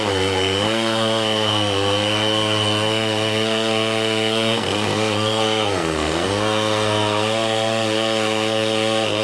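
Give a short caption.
Stihl 090 two-stroke chainsaw running flat out while cutting through a bundle of firewood logs.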